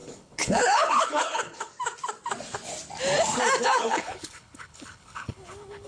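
A rubber ball thuds against a bulldog puppy's head, followed by bursts of laughter.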